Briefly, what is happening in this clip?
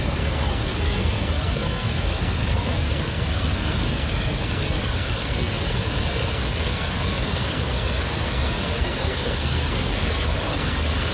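City street ambience of steady traffic rumble and hiss.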